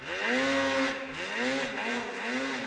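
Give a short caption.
Mountain snowmobile engine revving hard and repeatedly, its pitch rising and falling over and over as the throttle is worked across a steep slope.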